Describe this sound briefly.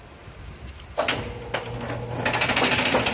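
Electric rolling-shutter motor humming while the garage shutter's slats clatter against each other.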